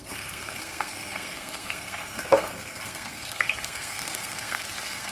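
Sliced onions dropped into hot oil in a pan, sizzling steadily as they begin to fry. A few sharp clicks sound over the sizzle, the loudest about two and a half seconds in.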